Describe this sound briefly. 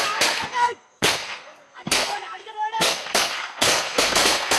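Small-arms gunfire in combat: irregular single shots and short rapid bursts.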